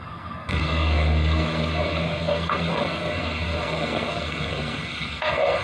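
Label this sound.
frying fat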